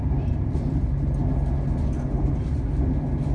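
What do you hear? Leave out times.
Cabin noise of a diesel passenger train under way: a steady low rumble of running gear and engine.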